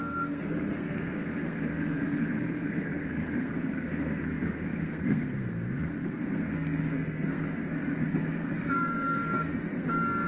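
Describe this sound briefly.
John Deere 325 skid steer's diesel engine running hard, with its backup alarm beeping in three spells as it reverses.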